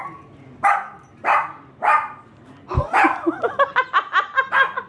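Maltese puppy barking in alarm at an unfamiliar basket: sharp single barks, then a quick run of short barks, about six a second, near the end. A thump about three seconds in.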